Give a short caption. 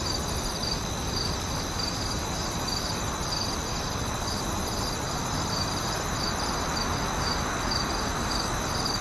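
Crickets chirping in a steady, even pulsing rhythm over a constant background hiss, a night-time insect chorus.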